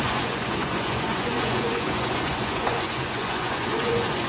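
Boneless chicken in a yogurt-and-spice marinade gravy bubbling and sizzling steadily in an open nonstick frying pan while a spatula stirs it.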